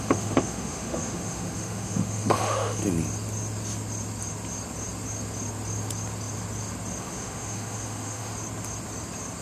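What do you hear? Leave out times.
Crickets chirping in a high, even pulsing rhythm over a steady low hum.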